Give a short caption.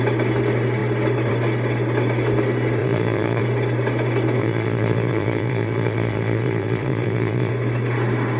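Passenger train cars rolling past on the rails behind a receding steam locomotive: a steady rumble and hiss that slowly fades.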